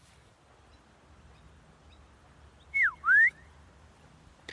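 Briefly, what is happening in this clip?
A person's recall whistle to a dog: one loud note gliding down in pitch.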